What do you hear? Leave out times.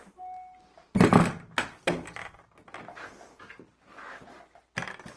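Hands-on plumbing work on plastic drain pipe and fittings: scattered clicks, taps and knocks over a low steady hum.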